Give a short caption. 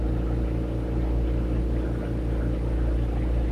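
Glassworking bench torch burning steadily, a constant low hum with a faint hiss, while a thin glass rod is heated in the flame.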